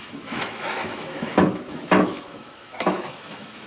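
Hollow knocks and bumps as a heavy plastic storage tote full of worm compost is handled and lifted to be tipped into a galvanized stock tank, four distinct knocks spread over the few seconds.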